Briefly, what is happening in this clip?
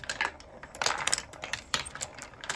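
17 mm glass marbles running through a wooden marble machine, clicking and rattling irregularly as they roll along wooden and wire tracks, knock against each other and drop through a pivoting lever arm.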